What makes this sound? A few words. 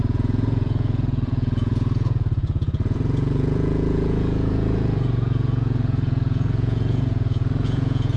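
ATV engine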